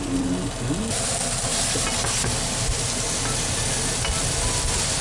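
Flour-dusted, prosciutto-wrapped Spanish mackerel (sawara) sizzling as it fries in olive oil in a frying pan. The sizzle grows louder about half a second in as more pieces go into the pan, with a few light clicks in the middle.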